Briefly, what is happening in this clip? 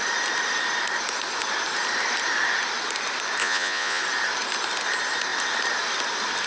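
Night-time outdoor ambience.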